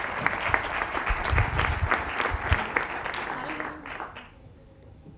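Audience applauding, fading out about four seconds in.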